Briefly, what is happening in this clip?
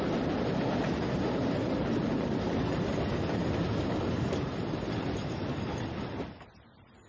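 Preserved SNCV metre-gauge railcar AR 133, powered by a diesel engine salvaged from a WWII Sherman tank, running toward the listener and growing louder as it approaches, with a few clicks from the wheels on the rails.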